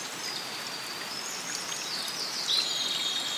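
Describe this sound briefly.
Steady wash of water, rain and running water.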